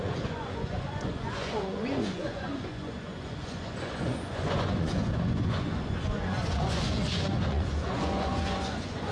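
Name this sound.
bowling pins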